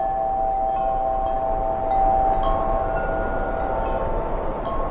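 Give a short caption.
Wind chimes ringing, long tones at several pitches starting at irregular moments and overlapping.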